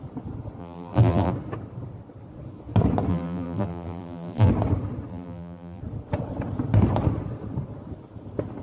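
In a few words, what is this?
fireworks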